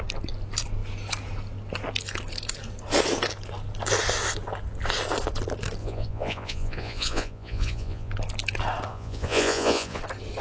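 Close-miked eating: a person biting and chewing braised meat, with wet mouth sounds and several louder bites, over a steady low hum.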